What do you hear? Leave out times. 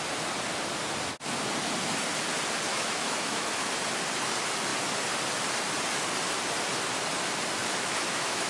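Swollen, flooding creek water rushing in a loud, steady noise.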